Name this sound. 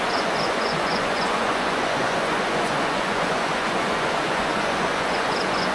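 river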